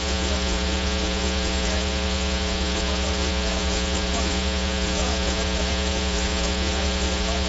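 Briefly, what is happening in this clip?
Steady electrical mains hum with a buzz, holding at one pitch with many overtones and never changing.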